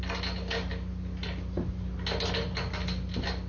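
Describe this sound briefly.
Metal hand tools clicking, clinking and scraping in three short bursts against a lawnmower engine while its spark plug is taken out for a look, over a steady low hum.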